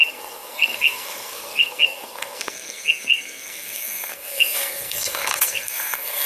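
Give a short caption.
A bird calling faintly: a run of short, high chirps, many in quick pairs, over a quiet natural background.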